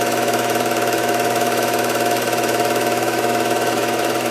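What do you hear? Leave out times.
Film projector running, a steady mechanical whir that does not change.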